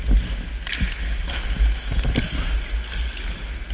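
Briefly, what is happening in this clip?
Hockey sled gliding over rink ice, its blades scraping under a steady low rumble. Irregular knocks and clicks come as the stick picks dig into and tap the ice.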